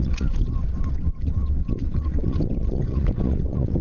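Wind buffeting the microphone as a heavy, steady low rumble. Through it runs a faint short chirp, repeated evenly about three times a second.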